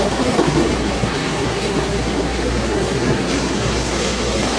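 BART train at an underground station platform with doors closed, its equipment giving a steady hum and rumble; near the end a rising whine begins as the train starts to pull out.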